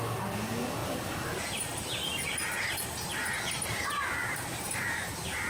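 Crows and other birds calling repeatedly in the background, short calls every fraction of a second from about two seconds in, with faint light ticks of a knife scraping along a small fish's skin and scales.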